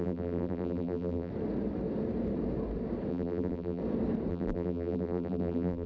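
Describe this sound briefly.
Steady cabin drone of an Airbus A320neo taxiing, heard inside the cabin: a low rumble with a constant hum from the engines at taxi power and the aircraft rolling over the taxiway.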